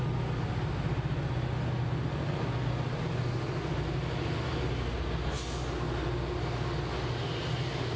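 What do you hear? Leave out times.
Norfolk Southern diesel freight locomotives working under power as they pass, a steady low engine drone.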